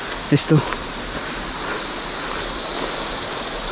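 Steady, high-pitched chorus of insects. Two short voice sounds from a person come about half a second in.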